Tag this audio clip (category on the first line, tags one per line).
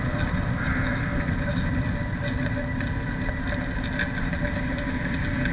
Soundscapes > Nature
weather-data
Dendrophone
natural-soundscape
data-to-sound
sound-installation
soundscape
artistic-intervention
raspberry-pi
field-recording
modified-soundscape
nature
alice-holt-forest
phenological-recording